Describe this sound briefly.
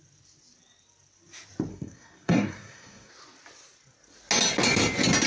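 Metal clanking as a chrome motorcycle exhaust pipe is handled.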